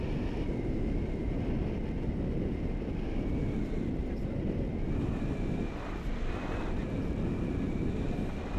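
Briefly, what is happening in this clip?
Airflow buffeting the camera microphone in flight on a paraglider: a loud, steady low rumble of wind noise, with a faint wavering high whistle that comes and goes.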